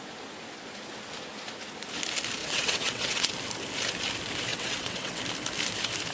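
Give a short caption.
A forest stream runs steadily, with a few sharp snaps of dry sticks.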